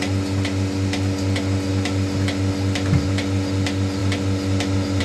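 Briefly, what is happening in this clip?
Bucket milking machine running while it milks a cow: its vacuum pump hums steadily, with a fast, even ticking throughout.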